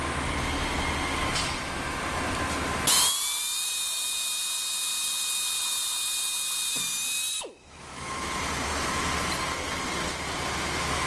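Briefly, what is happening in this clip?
A high-speed handheld drill boring a snap hole through a painted trike fender.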